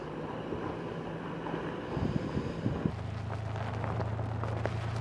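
Toyota Hilux 4x4 pickup's engine running steadily as it drives over a rocky gravel track, with wind noise. About three seconds in, the sound changes to a steadier, deeper hum.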